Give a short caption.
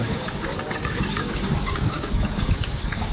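Steady hiss and low rumble with a few faint clicks as a spoon stirs coffee in a copper cezve.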